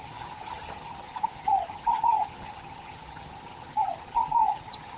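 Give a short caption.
Small wild birds calling.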